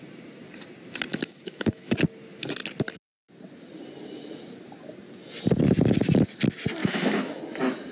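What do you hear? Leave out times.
Scattered clicks and knocks over a steady hiss.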